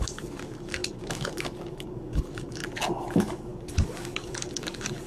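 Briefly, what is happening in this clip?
Foil-wrapped Panini Donruss baseball card packs crinkling and clicking as they are handled, shuffled and stacked into piles, in irregular bursts with short pauses between.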